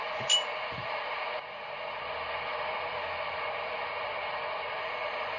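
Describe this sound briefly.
FM receiver hiss from an SDR radio tuned to a UK FM CB channel with the squelch open between transmissions: a steady, band-limited rush of static.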